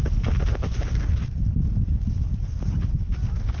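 A sledge sliding fast over packed snow: a rough, uneven rumble with irregular crunching knocks as it runs over bumps, and a deep buffeting on the microphone.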